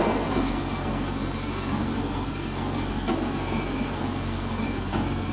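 Tractor engine running steadily, driving a tractor-operated transit mixer's drum as it discharges concrete down the chute. A sharp knock right at the start and a couple of faint clicks later.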